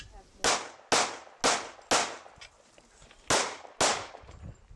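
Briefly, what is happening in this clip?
Semi-automatic pistol fired about a dozen times in quick strings during a timed competition stage.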